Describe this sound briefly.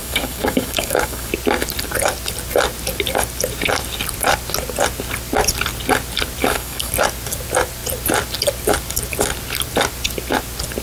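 Close-miked chewing of raw spoon worm.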